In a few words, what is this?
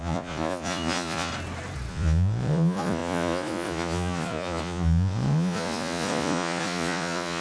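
jeep engine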